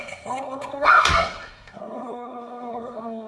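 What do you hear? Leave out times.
Golden retriever puppy vocalizing.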